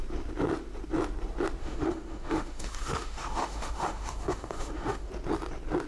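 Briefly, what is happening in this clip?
Crunching and chewing of crumbly frozen ice, close to the microphone.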